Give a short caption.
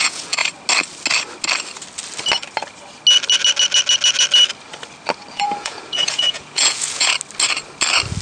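Metal detector beeping as its coil sweeps stony, grassy ground.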